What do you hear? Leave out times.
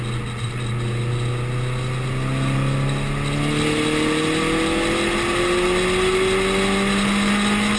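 Subaru Impreza WRX STI's turbocharged flat-four engine heard from inside the cabin on track. The engine pulls hard.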